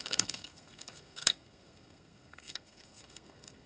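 Wooden lolly stick handled and set down on a cloth-covered tabletop. A cluster of small clicks and rustles comes first, then one sharp tap about one and a half seconds in, then a few faint ticks.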